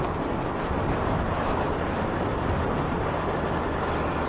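Suzuki 1200 Bandit's inline-four engine running steadily on the move, under a steady wash of wind and road noise on the action camera's microphone.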